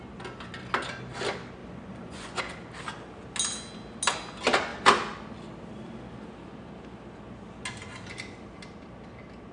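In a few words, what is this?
battery compartment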